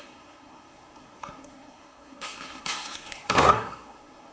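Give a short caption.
Hand crimping pliers working a ring terminal onto a wire: a few sharp metallic clicks and clacks.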